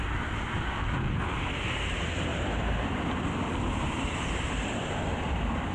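Steady outdoor noise: wind rumbling on the microphone over an even rushing wash.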